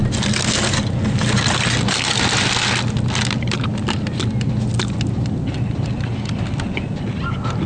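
A person chewing a mouthful of chicken parmesan sandwich, with many small crunches and mouth clicks, over a steady low hum. A brief rush of noise about one and a half seconds in is the loudest sound.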